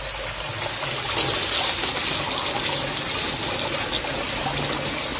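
Shallow water running and trickling across a tiled tank floor, a steady pouring sound that grows louder about half a second in.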